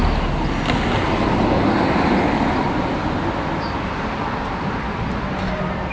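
Steam locomotive running some distance off, a steady rumble with no clear exhaust beat, slowly getting quieter. A few small bird chirps come near the end.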